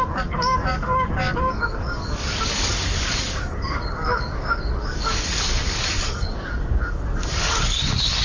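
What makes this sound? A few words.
goose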